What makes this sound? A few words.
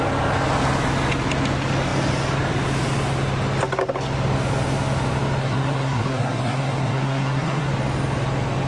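fire engine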